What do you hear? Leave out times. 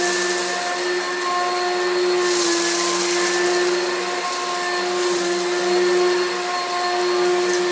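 Oreck XL Pro Plus upright vacuum running on carpet with a steady motor whine while being pushed over scattered debris in a mess test, with several spells of louder high hiss.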